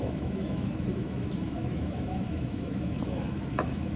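Steady low rumble of restaurant room noise, with a faint murmur of voices and a small click near the end.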